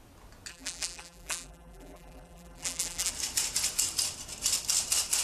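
Hand-operated stainless-steel flour sifter clicking as its handle is worked, sifting powder onto a plate. A few clicks about a second in, then a rapid run of several clicks a second from about halfway through.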